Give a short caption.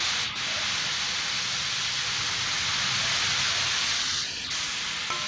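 Trumpet played with extended technique: breath blown through the horn as an airy hiss.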